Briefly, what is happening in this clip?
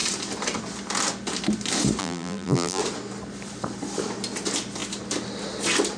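A German Shorthaired Pointer chewing and tearing at gift-wrapping paper: an irregular run of crinkles, rips and small clicks.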